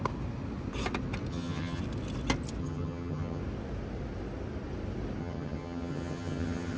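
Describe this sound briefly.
A car passing on the road.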